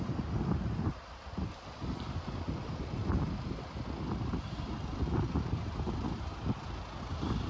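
Wind buffeting the microphone: a gusty low rumble that swells and drops irregularly.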